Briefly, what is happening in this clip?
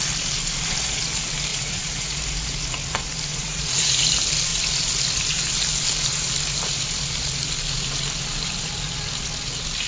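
Marinated fish steaks frying in hot oil in a pan.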